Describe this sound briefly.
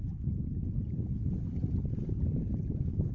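Wind buffeting the microphone.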